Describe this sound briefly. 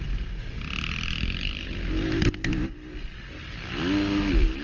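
2019 KTM 350EXC-F dirt bike's single-cylinder four-stroke engine being ridden hard, rising and falling in revs.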